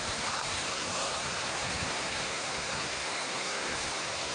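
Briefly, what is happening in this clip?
Rocky mountain creek rushing and splashing over boulders in a steady hiss that grows gradually louder.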